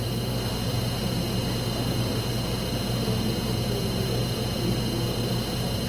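Steady hiss with a low electrical hum and a few faint steady high tones: the recording's background noise and room tone, with no distinct sound event.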